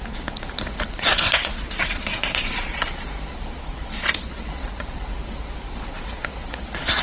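Hands handling CD packaging: light rustling and crinkling with a few sharp plastic clicks. The loudest is a click about one and a half seconds in, and a second stretch of rustling and clicks comes near the end.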